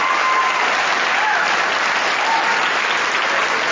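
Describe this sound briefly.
A large audience applauding steadily in a hall.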